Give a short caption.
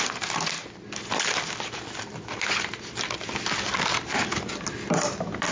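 Dart toy packaging crinkling and tearing in short, irregular bursts as it is opened.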